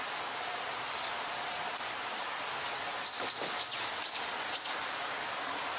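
A bird calling: a quick run of about five short, high chirps about halfway through, over a steady outdoor hiss.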